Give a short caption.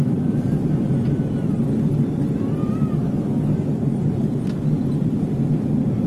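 A jet airliner's engines at takeoff power, heard from inside the cabin as a steady, even low roar during lift-off and the initial climb.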